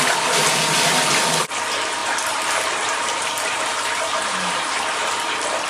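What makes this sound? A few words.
pouring water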